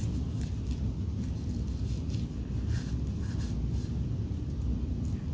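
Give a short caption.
Light rustling, scraping and clicks of a fabric strap being threaded through the buckle of a humeral fracture brace and pulled snug.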